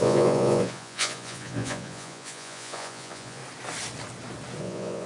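Small terrier-mix dog growling through a full-face muzzle, a low rumble for about half a second near the start and again for about a second near the end: a warning growl from a dog ready to bite. A few light clicks and knocks of handling fall between.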